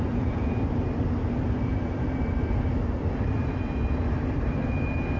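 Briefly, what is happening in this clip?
Double-stacked container cars of a freight train rolling past at a distance: a steady rumble of steel wheels on rail, with faint short high squeals now and then.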